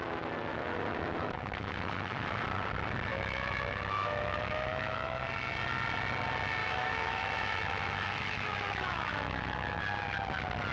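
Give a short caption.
Junkers Ju 87 Stuka dive bomber in a dive.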